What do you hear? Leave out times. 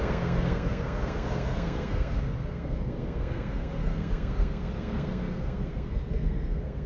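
Steady low rumble of wind and road noise from riding an electric kick scooter.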